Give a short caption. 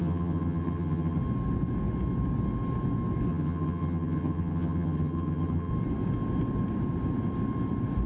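Boeing 737 MAX 8's CFM LEAP-1B turbofan engines at takeoff thrust during the takeoff roll, heard inside the cabin just ahead of the wing: a loud, steady rushing noise with a steady high whine on top.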